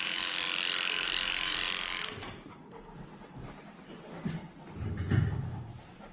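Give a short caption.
Cordless electric dog clipper running steadily, a high even hum as it cuts through matted fur.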